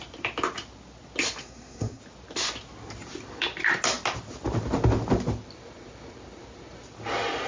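A man sniffing several times in short, quick breaths, smelling a freshly applied cologne-like scent on his shirt collar and skin, then a longer breath near the end.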